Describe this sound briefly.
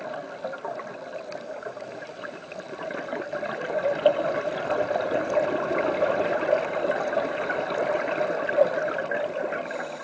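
Underwater sound of a scuba diver's regulator: gurgling exhaust bubbles that swell and fade in two long waves, with quieter stretches and a brief higher hiss between them.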